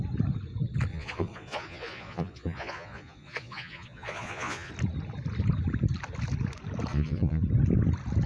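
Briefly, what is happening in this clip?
A paddle dipping and pulling through river water from a small paddled boat, with water splashing and lapping unevenly and occasional light knocks.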